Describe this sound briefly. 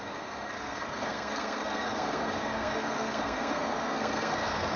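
Lectric XP 3.0 e-bike rolling downhill: steady tyre noise on the asphalt mixed with wind, growing gradually louder as the bike picks up speed.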